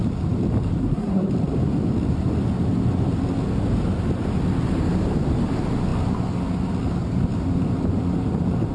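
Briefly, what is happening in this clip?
Wind and road rumble on a handlebar-mounted GoPro Hero 2 riding on a moving bicycle: a loud, steady low rumble mixed with city traffic.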